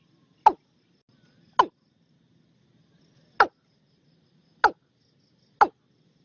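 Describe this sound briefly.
Watercock calls.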